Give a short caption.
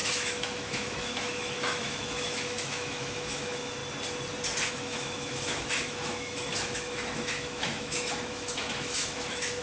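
Speed Queen front-load washer tumbling a wash load: a steady motor hum at one pitch under irregular clicks and knocks from the load turning in the drum.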